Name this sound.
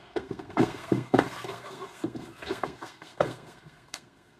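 cardboard box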